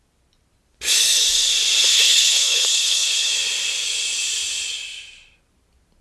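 A woman blowing a breath out hard and fast through her mouth, the forceful exhale of a breathing exercise. A loud rushing hiss starts suddenly about a second in, lasts about four seconds and tails off.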